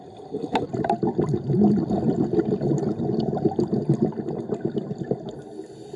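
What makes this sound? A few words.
scuba bubbles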